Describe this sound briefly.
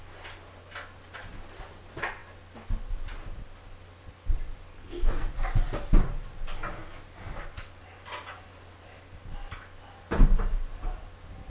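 Irregular knocks, bumps and clatter, with a low handling rumble from the camera being moved.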